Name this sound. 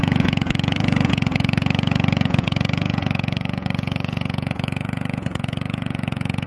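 lawn mower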